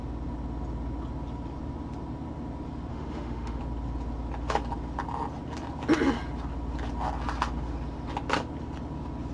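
Small cardboard toy boxes and their wrapping being handled and opened: a few short rustles and crinkles from about halfway through, over a steady low room hum.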